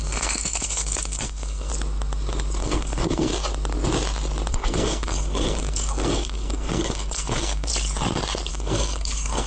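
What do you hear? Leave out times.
Close crunching bites and chewing of a frozen disc of sweet honey ice, with many sharp cracks as pieces break off between the teeth. A steady low hum runs underneath.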